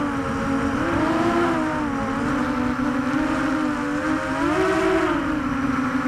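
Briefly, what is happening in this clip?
ZMR 250 racing quadcopter's brushless motors and propellers whining steadily through the onboard camera, the pitch swooping up and down with the throttle several times.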